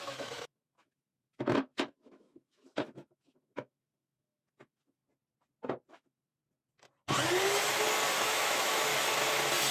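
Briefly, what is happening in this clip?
Electric saw cutting eucalyptus pallet slats to length, two cuts.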